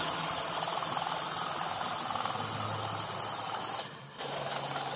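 Pillar drill with an HSS hole cutter boring through thick flat steel bar: a steady high hiss of the cutter cutting metal over the motor's low hum. The hiss drops away briefly about four seconds in, then resumes.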